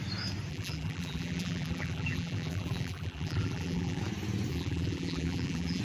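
Wind and handling rumble on a handheld phone microphone carried by a jogging runner: a steady low buffeting that flutters quickly, with a few short faint high chirps over it.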